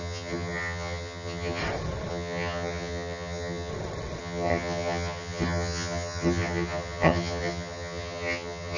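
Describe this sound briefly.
Egg omelette sizzling in a non-stick frying pan.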